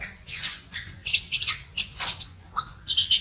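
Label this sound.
monkey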